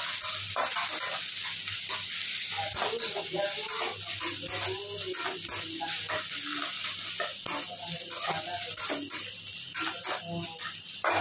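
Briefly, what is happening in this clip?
Sliced onions sizzling as they fry in an aluminium wok, stirred with a metal spatula that scrapes and clicks against the pan.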